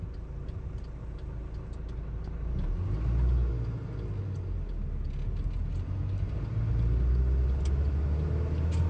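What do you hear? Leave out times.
Car engine and road rumble heard from inside the cabin.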